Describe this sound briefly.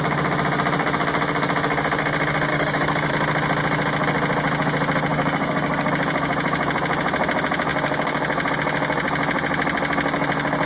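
Wilesco D16 toy steam engine running throttled back.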